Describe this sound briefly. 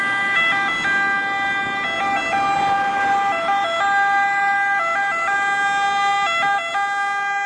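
Two-tone siren of a Vigili del Fuoco MAN TGS 18.320 fire tanker, switching back and forth between two pitches as the truck runs on an emergency call. It grows louder as the truck approaches and is loudest as it passes, with road traffic underneath.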